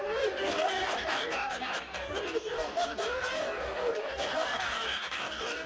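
A man laughing hard, steadily through the whole stretch.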